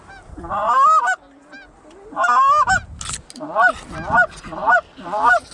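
Geese honking: a couple of drawn-out honks, then four short sharp honks in an even run, about two a second, near the end.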